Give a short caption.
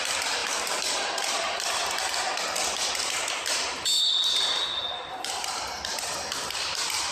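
Speedball rackets hitting the tethered ball around the pole in quick, regular taps, over the hum of a sports hall.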